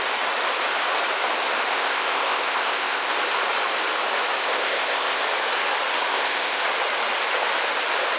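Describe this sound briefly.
Steady rush of water from a forest waterfall, falling and splashing without a break.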